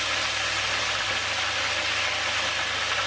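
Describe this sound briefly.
Two whole snappers frying in hot vegetable oil in a wide pan.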